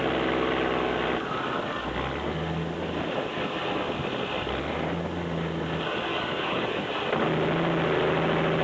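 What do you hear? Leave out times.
Loaded Peterbilt logging truck's diesel engine running through loud exhaust pipes as it comes down a steep mountain grade.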